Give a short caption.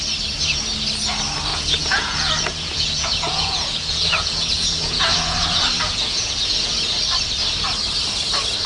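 Grey heron breeding colony: clucking, chattering calls from the nests over a steady high-pitched background din.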